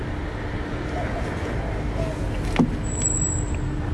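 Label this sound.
traffic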